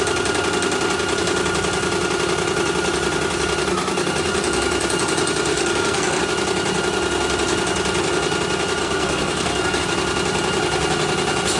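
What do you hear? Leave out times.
CNY E900 computerized embroidery machine stitching a design: the needle bar hammering rapidly and evenly while the hoop is stepped around, with a steady high whine over the chatter. The run is smooth, with no thread breaking.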